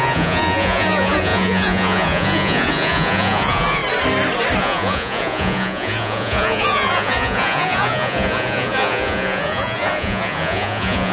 Block Party Binaural
Recording of a block party in New Orleans on Bastille Day 2017. There's a large crowd and a band playing to the left.
band, chatter, outdoor, people